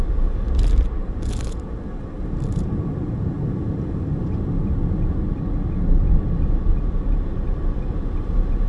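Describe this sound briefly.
Car driving along a road, heard from inside the cabin: a steady low rumble of tyres and engine, with a few faint clicks.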